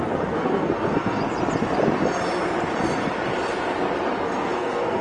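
BNSF mixed freight train rolling across a bridge: a steady rumble of wheels on rail, with a few faint high squeals in the middle.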